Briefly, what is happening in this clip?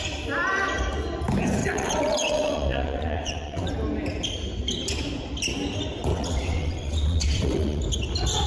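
Dodgeball practice in a gym: a ball repeatedly thudding on the wooden floor and being caught, with players calling out, all echoing around the hall.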